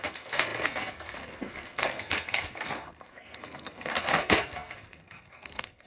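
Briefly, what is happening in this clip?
Crackling, rustling and clicking of plastic toy packaging being handled and opened, an irregular run of quick sounds.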